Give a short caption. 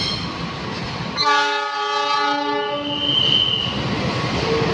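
A diesel locomotive hauling a passenger train through a station. High steady squeals come first.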